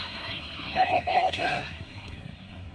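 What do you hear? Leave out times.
Shouting voices of players and sideline onlookers during a box lacrosse game, with scattered sharp clacks of sticks and ball.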